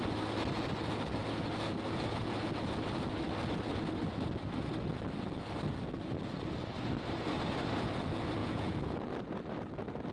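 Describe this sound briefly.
Wind buffeting the microphone in a moving car, over steady road noise.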